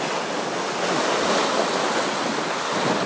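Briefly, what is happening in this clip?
Sea water rushing and splashing along a sailing yacht's hull as it sails, the bow wave hissing past, with wind buffeting the microphone. The water noise surges now and then with the waves.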